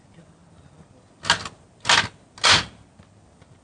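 Three short crunching steps about half a second apart, the last the loudest: footsteps through dry leaves coming up close to the microphone.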